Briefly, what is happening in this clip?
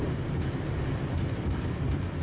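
Inside a moving KTM-31 (71-631) tram.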